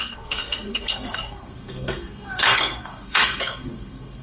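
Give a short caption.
Metal spoon clinking and scraping against ceramic bowls while seasoning is spooned into a mixing bowl for a marinade: a string of sharp clinks with short ringing.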